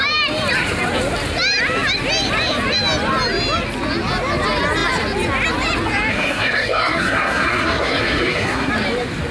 Hofstade Strand, Tervuursesteenweg, Zemst, Belgium - Beach ambience
Sunny afternoon, children playing.
Binaural recording, listen with headphones.